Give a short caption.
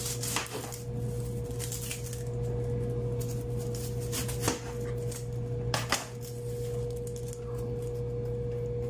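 Chef's knife cutting a red onion on a silicone cutting mat: a scattering of irregular taps and cuts, over a steady low hum.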